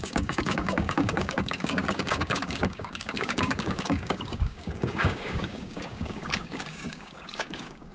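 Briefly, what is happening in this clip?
Jiggle siphon refuelling a Yamaha 2.5 HP outboard.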